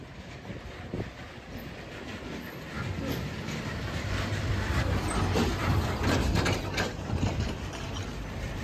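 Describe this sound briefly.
Heavy traffic on an unpaved, dusty road: a bus and other vehicles rumbling with engine and tyre noise on the dirt and gravel.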